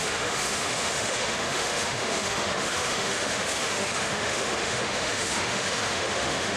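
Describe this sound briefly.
Loaded and empty steel hopper cars of a freight train rolling past: steady wheel-on-rail rumble with clickety-clack over the rail joints and brief wheel squeals. One sharp clank comes late on.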